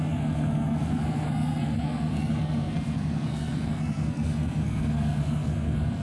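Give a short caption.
Rice combine harvester running steadily as it cuts standing rice, a constant low engine hum.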